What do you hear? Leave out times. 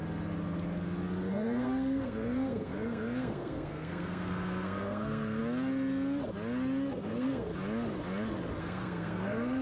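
Two-stroke mountain snowmobile engine revving under load in deep powder.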